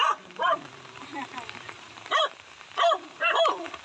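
A dog barking: about six short barks, two near the start and a quicker run of four in the second half.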